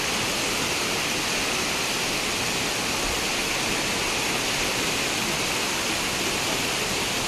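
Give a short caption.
Waterfall and the shallow rocky stream below it running steadily: an even hiss of falling and flowing water that does not change.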